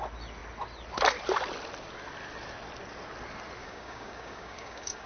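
River water flowing steadily, a continuous even rush of noise. A few short, louder sounds break in about a second in, and two faint clicks come near the end.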